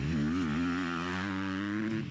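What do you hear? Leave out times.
Motocross dirt bike engine revving hard and falling off again and again as it is ridden around the track, its pitch climbing through each gear and dropping away between.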